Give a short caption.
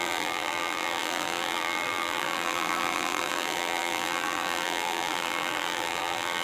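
Gamma handheld heat gun blowing hot air steadily onto a flat sheet of PVC, heating it until it goes soft and flexible for bending: a steady rush of air with a steady whine.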